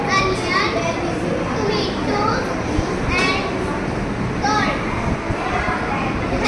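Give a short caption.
Children's voices: a child speaking, with other children chattering around.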